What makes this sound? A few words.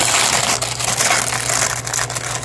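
packaging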